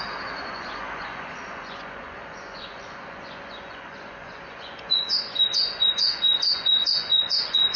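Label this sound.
bird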